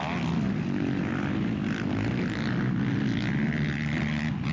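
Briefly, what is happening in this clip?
Racing quad bikes' engines revving hard and easing off over and over as they run the track and jumps, with more than one engine heard at once.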